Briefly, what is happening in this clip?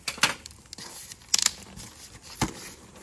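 Unpacking noises as a backpack is handled in its shipping box.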